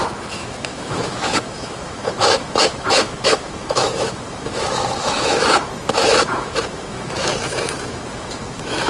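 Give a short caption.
Palette knife scraping and spreading wet acrylic paint across a canvas pad in many short, irregular strokes, some louder than others.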